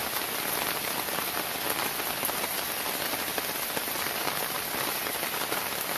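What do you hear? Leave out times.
Steady rain falling, an even, unbroken wash of drops with no thunder.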